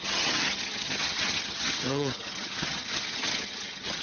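A thin plastic bag crinkling as gloved hands handle it, an irregular crackle.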